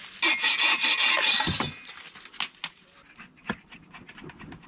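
Bow saw cutting through a dead branch for firewood, quick back-and-forth strokes that stop about two seconds in. After that, a few sharp clicks.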